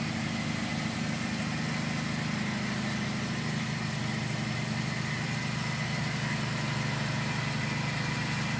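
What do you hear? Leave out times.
Motorised grinder running with a steady hum while it grinds fried peanuts, dried red chillies and garlic into peanut-sauce paste.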